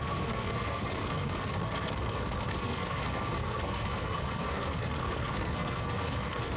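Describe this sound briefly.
Motorised rail trolley (draisine, an Argentine "zorra") travelling along the track: its engine runs steadily under a dense rumble of running noise, with a steady high whine over it.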